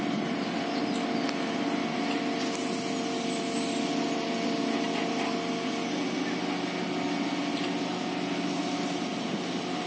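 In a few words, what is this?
pile driver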